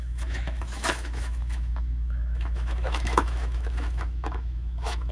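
Scattered light rustles and small clicks of things being handled, over a steady low rumble.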